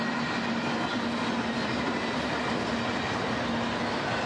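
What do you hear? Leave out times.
BNSF intermodal freight train rolling past: double-stack container well cars and trailer-carrying flatcars, their steel wheels on the rails making a steady, even rolling noise with a constant low hum.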